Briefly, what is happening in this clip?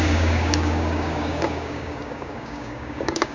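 Hard plastic clicks and knocks as the parts of a Black & Decker handheld vacuum are handled, ending in a quick run of clicks as the dust cup is pressed back onto the body.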